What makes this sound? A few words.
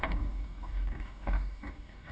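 model sailboat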